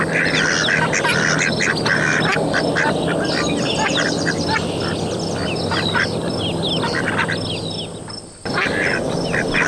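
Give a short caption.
A flock of domestic ducks quacking in a low, continuous chatter, mixed with rapid clicking and splashing from bills dabbling in the water.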